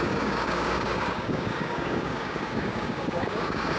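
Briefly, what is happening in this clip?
Heavy trucks moving slowly past: a steady rumble of engine and tyre noise.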